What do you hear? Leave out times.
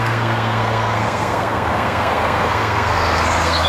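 Road traffic passing: steady tyre noise.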